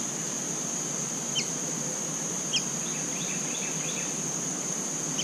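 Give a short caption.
A steady high-pitched insect drone runs throughout.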